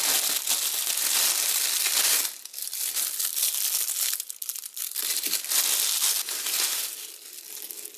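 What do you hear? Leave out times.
Plastic food bags being handled and crinkled, a dense rustling for most of the stretch.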